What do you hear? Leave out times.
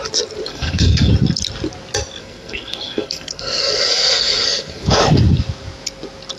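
Close-up eating sounds: a person slurping and chewing instant noodles, with a few noisy slurps or sharp breaths and scattered clicks of a metal fork and spoon against the bowl.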